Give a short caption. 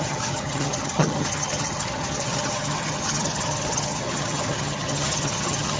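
Chopped garlic sizzling in hot oil in a frying pan: a steady frying hiss over a low steady hum, as the garlic fries for a tarka.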